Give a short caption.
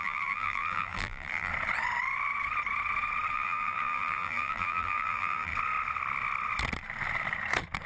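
Onboard sound of a 1/10-scale 4WD RC truck running at speed: a high motor and drivetrain whine that rises in pitch as it speeds up, over tyre and chassis rattle with a few knocks from bumps.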